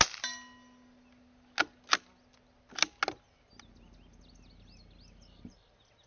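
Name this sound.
rifle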